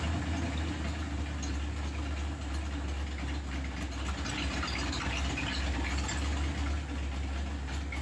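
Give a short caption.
Chevrolet 327 Turbo-Fire small-block V8 idling steadily while the idle mixture on its Edelbrock four-barrel carburetor is being adjusted.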